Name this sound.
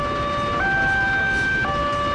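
crossing alarm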